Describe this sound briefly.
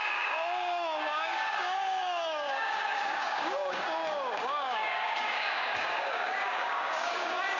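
Ball hockey arena sound: players' voices and shouts echoing in the hall, with repeated knocks and slams of sticks and ball on the floor and boards.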